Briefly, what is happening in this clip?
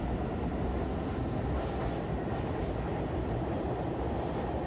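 R68 subway train running on the rails.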